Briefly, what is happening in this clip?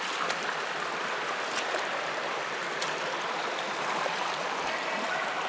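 Shallow creek water running steadily over rocks, with a few faint clicks.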